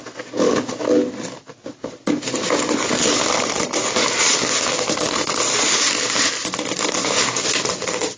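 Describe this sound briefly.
Fingers scratching and rubbing the stitched leather upper of a boot lying on a tile floor.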